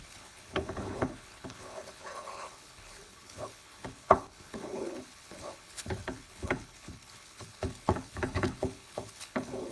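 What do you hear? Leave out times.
Egg and rice noodles frying in a nonstick pan with a light, steady sizzle.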